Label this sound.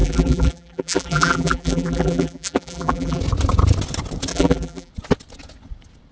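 scrubbing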